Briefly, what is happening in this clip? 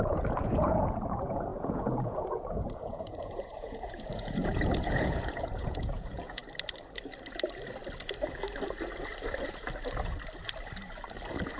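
Muffled water sloshing and gurgling around a camera in the water, rising and falling in swells.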